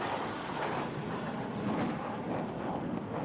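Jet noise from F-16 Fighting Falcon fighters flying past in formation: a steady, even rushing sound.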